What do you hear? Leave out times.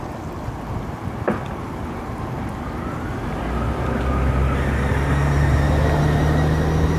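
A motor vehicle's engine passing by.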